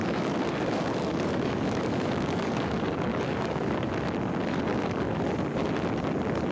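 Strong wind blowing across the microphone: a loud, steady buffeting noise.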